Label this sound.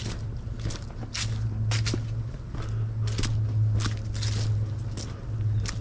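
footsteps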